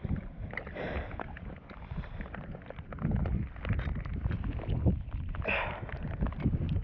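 Wind buffeting the microphone over choppy water lapping at a kayak hull, with scattered small knocks from gear handled aboard.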